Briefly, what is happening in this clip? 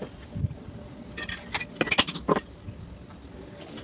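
Broken ceramic tile shards clinking and scraping as they are pressed into wet cement mortar, with a trowel scraping through the mortar. Short, irregular scrapes and clicks.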